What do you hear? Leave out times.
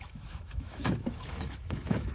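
Wind buffeting the microphone over water lapping against an inflatable boat, with irregular splashes and knocks as a hooked pollack is brought alongside the tube.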